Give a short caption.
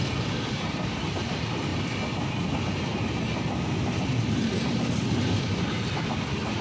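An express passenger train's coaches rolling past at speed, a steady rumble with wheel clatter.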